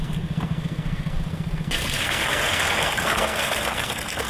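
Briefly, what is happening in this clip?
A small engine hums steadily.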